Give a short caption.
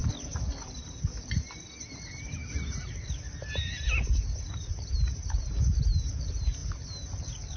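A herd of horses running over grassy ground.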